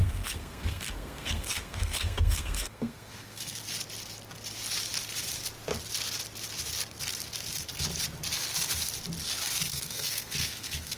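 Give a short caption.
Hands pressing a ball of cookie dough flat on plastic wrap.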